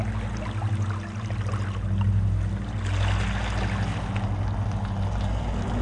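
City bus driving past, its engine and tyre noise building in the second half as it comes close, over a steady low hum.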